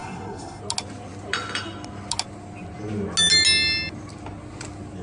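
Dishes and cutlery clinking: a few sharp taps about one and two seconds in, then a louder ringing clink about three seconds in that dies away within a second.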